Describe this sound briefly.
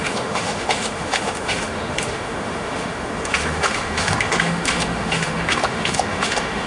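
Husky lapping water from a plastic dish.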